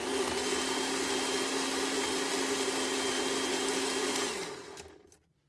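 Small electric blender running steadily, blending thick pancake batter, then switched off about four and a half seconds in, its motor winding down with a falling whine.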